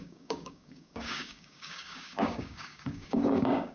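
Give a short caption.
Steel parts of a Volkswagen Beetle pedal cluster (pedals, cross shaft, small clips) clicking and knocking as they are handled and fitted together on a workbench.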